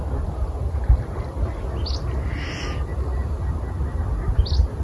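A few short, high bird chirps, about two and four and a half seconds in, over a faint low rumble.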